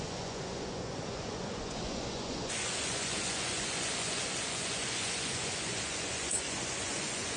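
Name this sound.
waterfall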